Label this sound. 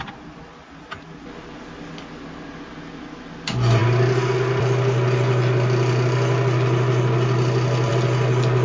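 wood lathe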